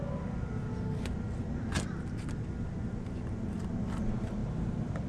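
A motor's steady low hum, with a few light clicks and scrapes as a fillet knife works along a barracuda's backbone on a plastic fillet table.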